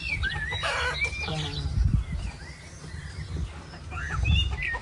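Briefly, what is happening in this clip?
Chickens clucking and calling over a steady low hum.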